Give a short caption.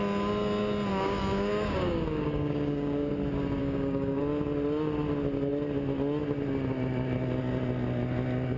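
Arctic Cat F7 snowmobile's two-stroke twin engine running under way, its pitch rising and falling repeatedly with the throttle.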